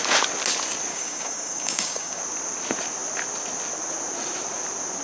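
Footsteps rustling through dry leaf litter, with a few sharp snaps, the loudest about half a second in, over a steady high-pitched drone of insects.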